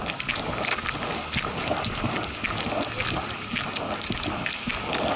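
Footsteps of hikers walking on a rocky, gravelly trail: a continuous run of irregular scuffs and sharp clicks of boots on stone.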